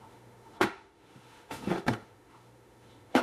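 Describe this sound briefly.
A knife slitting open a taped cardboard box: a series of about six sharp scratches and knocks of the blade and cardboard.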